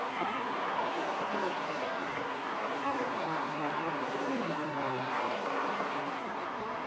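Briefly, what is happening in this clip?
Steady urban road-traffic noise.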